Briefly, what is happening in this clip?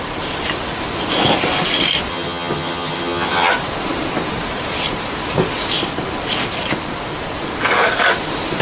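Small metal trowel scraping and smoothing clay plaster over a cracked clay wall: faint short strokes with pauses between.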